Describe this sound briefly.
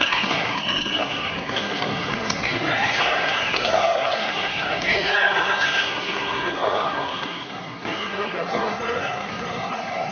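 Dodgeball game in a large sports hall: players shouting and calling to each other, with balls repeatedly hitting and bouncing on the wooden floor, echoing around the hall.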